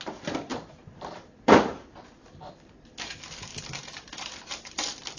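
Trading cards being handled and shuffled on a tabletop: quick clicks and rustling, with one sharp knock a bit under two seconds in and a denser run of clicking from about three seconds on.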